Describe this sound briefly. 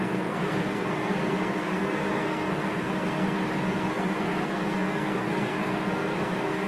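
TIG welding arc from a Parweld XTM 221Di inverter burning steadily on 2 mm plate: an even hiss with a low hum under it.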